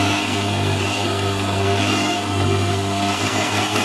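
Small electric motor running steadily: a low hum under a rushing noise.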